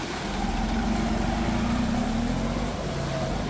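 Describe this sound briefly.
Fendt tractor's diesel engine working hard as it ploughs through deep mud and muddy water, the engine note rising and falling.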